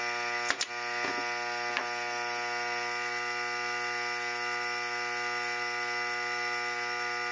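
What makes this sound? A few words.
brad nailer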